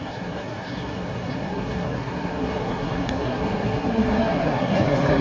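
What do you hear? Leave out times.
Tatra K2YU articulated tram approaching and passing close by on street track.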